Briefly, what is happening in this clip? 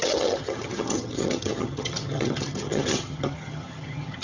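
Cardboard box being opened by hand: irregular taps, clicks and scraping rustles of the cardboard lid and flaps.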